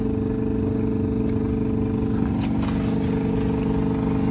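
An engine idling steadily: an even low hum with several steady tones.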